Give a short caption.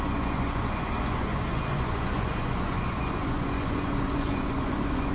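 Case 470B excavator's diesel engine running steadily as the machine works.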